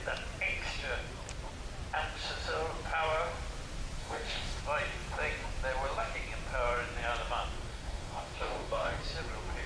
Jacksons Ln, Scarborough, UK - gold cup 2022 ... 600 practice ...
the steve henshaw gold cup ... 600 group one and group two practice ... dpa 4060s on t-bar on tripod to zoom f6 ...